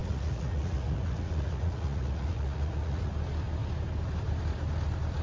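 River boat's engine running steadily, a constant low rumble with the rush of water and air under it.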